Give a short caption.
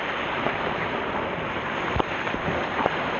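Sea waves washing against a rocky shore and wind on the microphone.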